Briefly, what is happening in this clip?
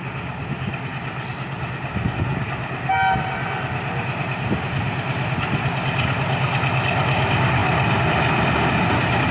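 ALCO WDG-3A diesel locomotive's 16-cylinder engine chugging as it approaches, growing steadily louder.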